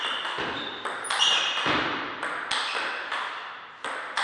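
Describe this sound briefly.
Table tennis ball struck by paddles and bouncing on the table in quick rallies: runs of sharp clicks, with quieter pauses between points.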